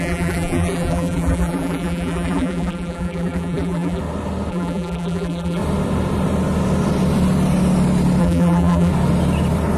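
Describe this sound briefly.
Heavy truck's diesel engine running under load as the truck approaches, its low drone growing louder.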